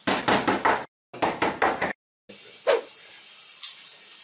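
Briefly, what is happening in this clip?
Thin plastic drinking cups knocked over and clattering on a tiled floor.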